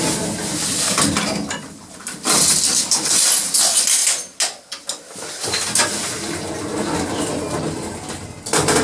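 A 1950s swing-door lift at work: the car's sliding doors run and close with clunks, then the car's drive hums steadily as it travels, with a sudden louder noise near the end.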